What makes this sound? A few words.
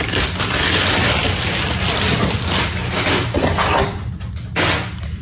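plastic bag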